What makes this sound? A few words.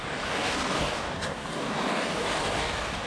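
water waves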